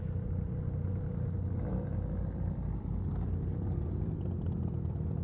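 Yamaha XSR900's inline-three engine idling steadily at a standstill, with other motorcycles idling around it.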